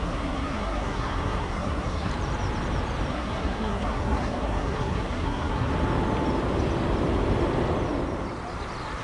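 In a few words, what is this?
jet engine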